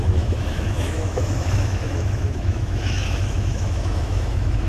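A ship under way at sea: a steady low engine rumble under the rush of water along the hull, with wind buffeting the microphone.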